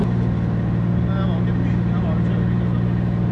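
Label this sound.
car engine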